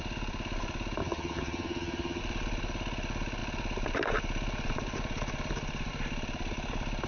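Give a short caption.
KTM EXC-F 350 single-cylinder four-stroke dirt bike engine running at low revs over rough trail, with sharp knocks and clatter as the bike hits roots and ruts.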